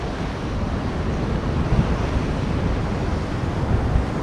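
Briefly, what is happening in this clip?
Steady surf noise from the sea, mixed with wind rumbling on the microphone.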